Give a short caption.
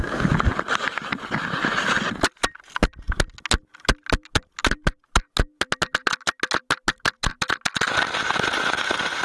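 Action-camera audio of sliding over snow, a steady rushing scrape.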